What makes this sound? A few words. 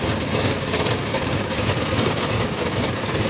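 engine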